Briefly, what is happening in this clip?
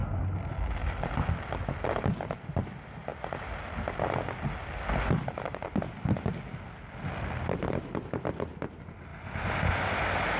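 Fireworks display.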